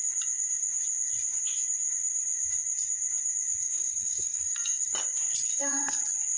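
Crickets chirping: a steady, high, rapidly pulsing trill. A few faint clicks and a short low tone come near the end.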